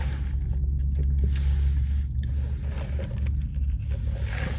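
Someone quietly sipping an unsweetened iced green tea and handling the drink, with scattered small clicks and scrapes over a steady low hum.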